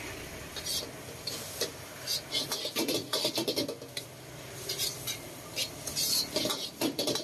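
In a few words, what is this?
wok stir-frying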